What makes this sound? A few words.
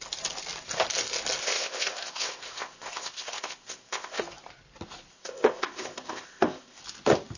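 plastic packaging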